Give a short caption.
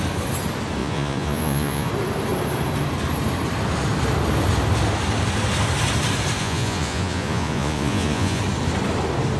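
Freight train tank cars rolling past at close range: a steady, loud noise of steel wheels running on the rails.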